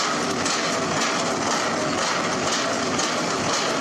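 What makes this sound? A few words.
crawler tracks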